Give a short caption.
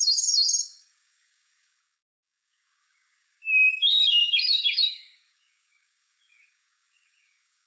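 Hermit thrush singing.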